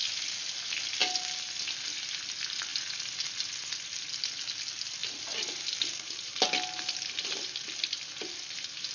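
Food sizzling in hot oil in a steel wok while a slotted metal spatula stirs and scrapes it. Twice the spatula knocks against the wok, each knock ringing briefly, the second one the loudest.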